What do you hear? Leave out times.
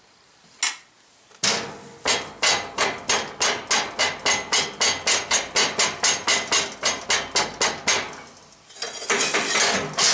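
Wooden hand rammer packing oil-bonded foundry sand into a molding flask.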